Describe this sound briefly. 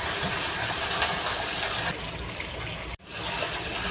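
Raw chicken pieces sizzling in hot oil with sliced onions in a wok.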